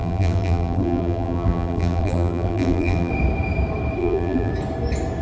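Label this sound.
train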